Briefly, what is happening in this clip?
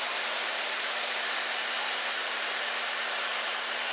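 Tractor engines running steadily at a tractor pull, a dense even engine noise with a constant low tone underneath.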